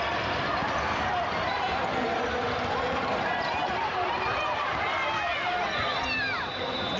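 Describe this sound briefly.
Youth basketball game on a hardwood gym court: a basketball being dribbled amid a steady din of spectators' and players' voices.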